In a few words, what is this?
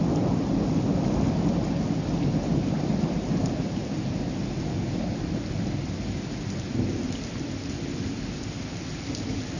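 thunder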